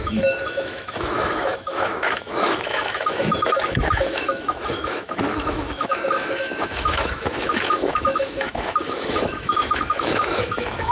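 Bells on a browsing goat herd clinking irregularly, with rustling in the brush. A sharp knock about four seconds in, and a short rising squeak near the end, are the loudest sounds.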